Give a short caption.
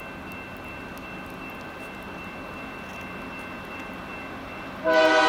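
Union Pacific freight train's diesel locomotives approaching and passing, their low rumble growing steadily louder.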